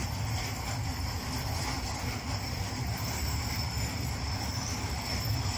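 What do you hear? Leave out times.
Freight train of covered hopper wagons rolling past at steady speed: a continuous low rumble and clatter of wheels on the rails.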